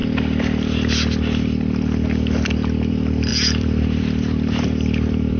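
Handling noise from an ultralight fishing rod, line and spinning reel: scattered scrapes and clicks, with a brief zip about three and a half seconds in and another near the end. A steady low hum runs underneath.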